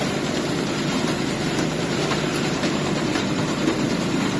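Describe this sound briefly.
Sachet-feeding packaging line running: a steady mechanical hum from the conveyors and feeders, with a few faint light clicks.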